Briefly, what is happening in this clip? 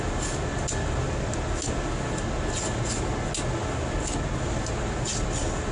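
Steady low rumble of running machinery, with scattered light clicks and taps from wiring being handled.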